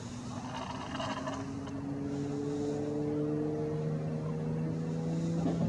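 A motor vehicle engine running, its hum climbing slowly in pitch and growing louder, then falling away near the end.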